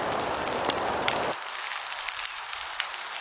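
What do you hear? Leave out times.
Steady patter and dripping of falling wet precipitation on a surface, with scattered sharper single drops.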